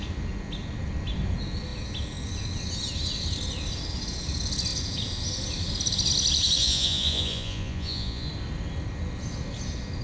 Beyoğlu/Istanbul Province, Turkey - Birds Early morning
Birds and electrical transformer. 2x DPA omni mics, Dat recorder